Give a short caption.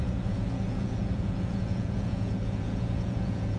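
Steady drone of a pickup truck cruising at highway speed, heard from inside the cab: engine and road noise, with the truck hauling a load and pulling a trailer.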